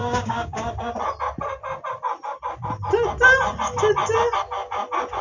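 Chickens clucking in a fast run of short calls, loudest about three seconds in.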